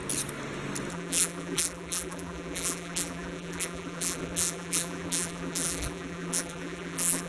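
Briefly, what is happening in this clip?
Husky ratchet-drive screwdriver with a 6 mm socket clicking in short irregular runs as it tightens worm-drive hose clamps. A steady low hum runs underneath.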